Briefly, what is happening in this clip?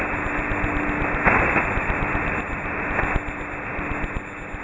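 Shortwave receiver in upper-sideband mode on the E06 numbers station's frequency.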